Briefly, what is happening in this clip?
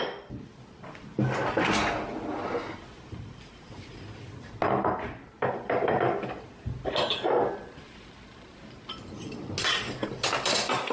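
Kitchen clatter: metal cutlery clinking as it is picked from a drawer tray, with dishes and glass jars knocked and set down, in many short bursts with pauses between.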